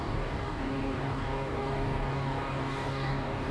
einschalten, an- und hochlaufen und abschalten der lüftungsventilatoren in der ausstellungshalle
soundmap nrw:
topographic field recordings, social ambiences